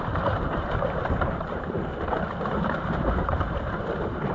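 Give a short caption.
Honda CRF dirt bike's single-cylinder engine running at low revs as it rolls downhill, under wind noise on the microphone, with grass and brush rustling against the bike.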